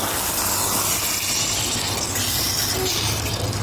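Plums and tamarind frying in hot mustard oil in a pan, sizzling with a steady hiss as they are stirred with a spoon.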